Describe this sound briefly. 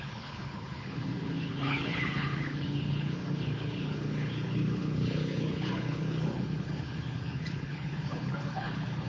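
Workshop background sound.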